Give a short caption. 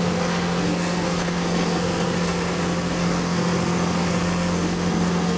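Inside a Nova Bus LFS city bus.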